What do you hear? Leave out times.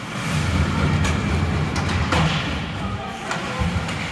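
Ice hockey play in a rink: skate blades scraping the ice and sticks clacking on the puck.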